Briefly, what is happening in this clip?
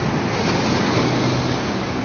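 Ocean surf breaking and washing over a pebble beach.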